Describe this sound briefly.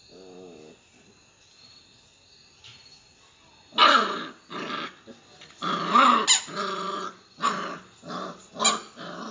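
Labrador puppy play-growling over a rubber toy in its mouth.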